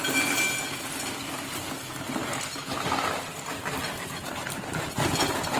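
Roasted, skinned peanut halves pouring out of a tipped cardboard box onto a ceramic plate: a continuous rattle of many small, hard pieces hitting the plate, each other and the cardboard.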